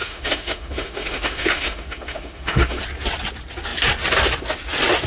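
Plastic shrink-wrap crinkling as it is pulled off a boxed photobook set and the box is handled, with scattered small clicks and a couple of knocks, the loudest about three and a half seconds in.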